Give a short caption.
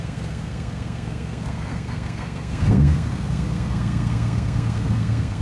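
Heavy diesel engine of earthmoving machinery running steadily with a low hum.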